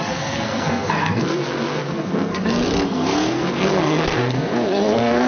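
Drift cars sliding in tandem, their tyres squealing as the engines rev up and down hard through the slide.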